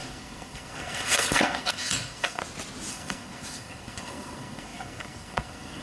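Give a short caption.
Magic: The Gathering trading cards being handled, slid one by one off the stack.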